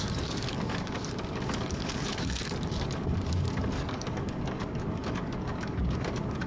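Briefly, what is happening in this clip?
Rain falling steadily on a car's roof and windows, heard from inside the cabin, with a few scattered louder taps.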